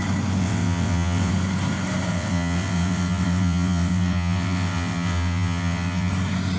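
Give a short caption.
Rice combine harvester running steadily while it cuts standing rice, a constant engine drone with no change in pitch.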